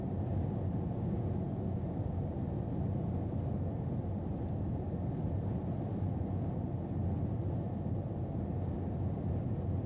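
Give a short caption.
Cab interior of a Scania R500 truck cruising at motorway speed: a steady low rumble of engine, tyres and wind, unchanging throughout.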